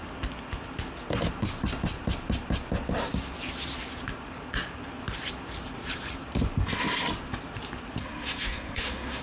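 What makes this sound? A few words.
kissing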